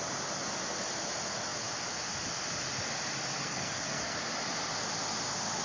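Steady rushing outdoor background noise, an even hiss without distinct events.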